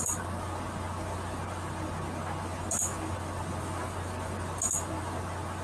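Computer mouse clicking three times, a couple of seconds apart, each a quick double click, over a faint steady low hum.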